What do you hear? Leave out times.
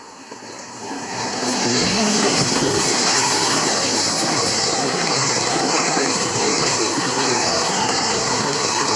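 Indian Railways express train, an electric locomotive with coaches, passing close by at speed.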